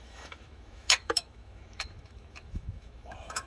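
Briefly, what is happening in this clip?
Metal hand tools clinking and scraping on a water pump pulley, held with pliers over cardboard while a wrench works its bolts.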